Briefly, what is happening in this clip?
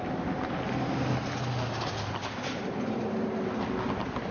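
EMD GP38 diesel locomotive, a 16-cylinder two-stroke, running steadily as it pulls a string of covered hopper cars across a steel swing bridge.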